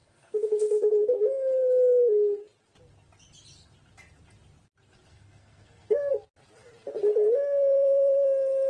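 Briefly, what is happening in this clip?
Caged puter (Barbary dove) giving its long-drawn coo.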